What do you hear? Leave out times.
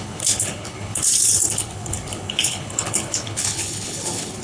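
Shallots, garlic and dry red chillies sizzling in hot coconut oil in a metal kadai, with scrapes and clicks of a spoon stirring them.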